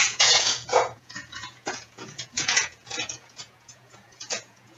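Hockey trading-card pack being torn open and its cards slid out and handled: a string of short, irregular paper rustles and light clicks.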